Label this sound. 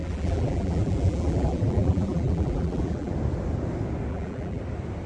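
ocean surf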